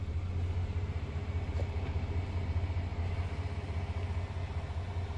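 A heavy truck's diesel engine idling steadily, a low constant hum heard from inside the cab. A single switch click comes near the end as a cab light is switched.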